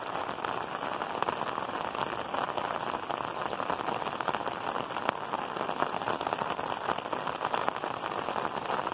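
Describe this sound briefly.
Heavy rain pouring down steadily, an even, dense hiss that does not let up.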